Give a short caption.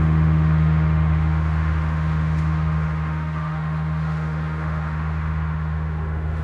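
Piston engine and propeller of a light tow plane droning steadily overhead while it tows a glider; the drone swells and eases a little.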